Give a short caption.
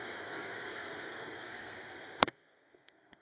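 Steady rush of tropical-storm wind and rain through the trees.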